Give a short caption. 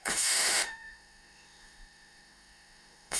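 TIG welding torch striking and running an arc on an exhaust tube.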